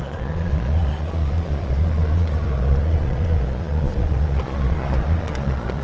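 Steady low hum of an electric trolling motor running, with a faint steady whine above it. A couple of sharp clicks come near the end.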